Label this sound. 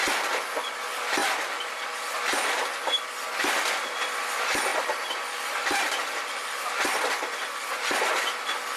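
forging hammer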